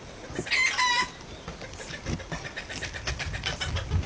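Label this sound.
chicken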